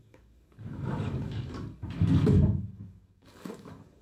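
Rummaging and handling sounds: rustling and sliding, then a louder knock about two and a half seconds in, as things are moved and set down during sorting of manicure pliers.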